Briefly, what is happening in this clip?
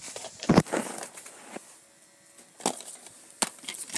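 Plastic media cases being handled and shifted by hand: irregular clicks, knocks and rustling.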